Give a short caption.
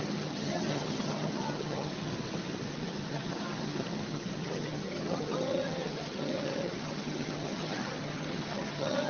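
Steady rush of water along the hull of a moving boat, its bow wave hissing past the side.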